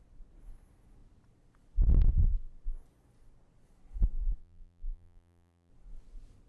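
Dull, low thumps and rumbles over a faint room hum. The loudest and longest comes about one and a half seconds in, and a shorter, sharper thump follows about four seconds in.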